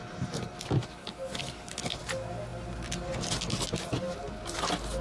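Small clicks, ticks and rustles of hands and a pocket knife weeding cut heat-transfer vinyl, picking the excess off its plastic backing sheet on a desk, with one sharper knock about a second in.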